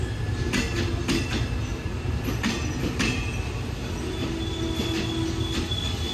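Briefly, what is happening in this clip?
Special express train hauled by a QSY-class diesel-electric locomotive rolling slowly into the station.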